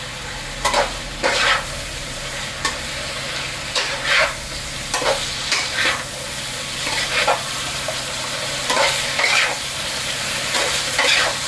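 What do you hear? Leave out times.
Long eggplant slices and minced pork sizzling in a nonstick wok.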